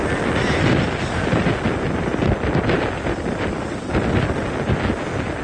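Strong wind buffeting the microphone in uneven gusts, over waves breaking against the rocks of a lakeshore.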